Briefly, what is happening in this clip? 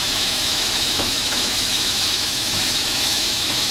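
Pork curry with roselle leaves sizzling and hissing in the cooking pot.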